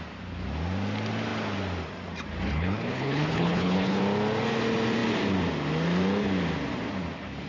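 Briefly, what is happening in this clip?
Jeep TJ engine revving in repeated surges, its pitch rising and falling again and again, as it works up a rocky off-road climb.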